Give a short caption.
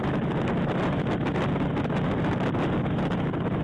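Motorcycle riding at a steady road speed: a constant engine drone under heavy, loud wind rush on the microphone.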